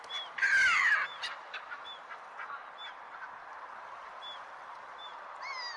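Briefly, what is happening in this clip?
A flock of gulls calling, many short overlapping calls over a steady background hiss.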